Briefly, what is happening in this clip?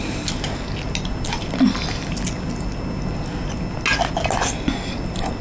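Two people chewing and biting mouthfuls of egg noodles and crunchy kimchi, with wet mouth sounds. Irregular light clicks of spoons and forks against steel bowls and a kimchi jar run throughout.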